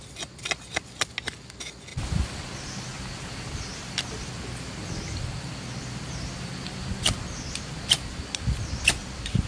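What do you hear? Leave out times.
A machete shaving thin curls off a split bamboo stick.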